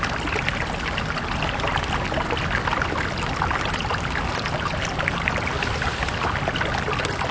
梅川, West Dist., Taichung City - Stream and Traffic Sound
Stream sound, Traffic Sound, Binaural recordings, Zoom H2n MS+XY
Taichung City, Taiwan, 2 December, ~14:00